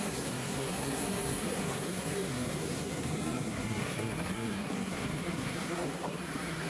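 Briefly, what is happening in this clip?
A train going by.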